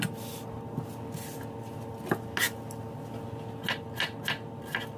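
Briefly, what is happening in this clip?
Chef's knife slicing a green chili into rings on a bamboo cutting board.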